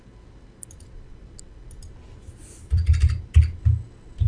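Typing on a computer keyboard: a few faint clicks, then from about three seconds in a quick run of keystrokes with low thumps, as a file name is typed.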